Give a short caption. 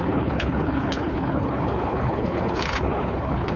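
Hydraulic bottle jack being pumped by hand with a long handle, giving repeated short metallic clicks. Under it runs the steady hum of a truck engine idling.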